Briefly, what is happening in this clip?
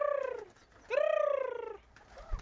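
Domestic pigeons cooing: about five separate arched coos that rise and fall in pitch.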